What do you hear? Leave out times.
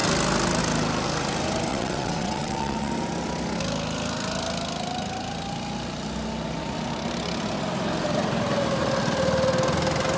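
Go-kart engines running as karts lap the circuit, the engine note repeatedly rising under acceleration and falling as they slow for the corners.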